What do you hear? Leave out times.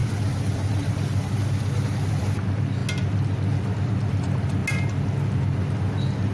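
Chicken masala sizzling and simmering in an aluminium pot on a gas stove, a steady hiss over a low hum.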